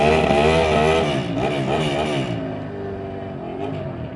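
Stunt motorcycle engine revving hard, its pitch swinging rapidly up and down as the throttle is worked, with a rushing hiss from the spinning rear tyre laying down smoke. The hiss cuts off about two and a half seconds in, and the revving eases to a lower, steadier running after that.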